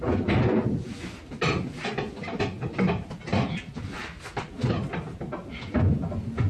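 Irregular metal clunks and knocks, about one or two a second, as an engine hoist and the motor are worked into place in a 1966 Ford truck.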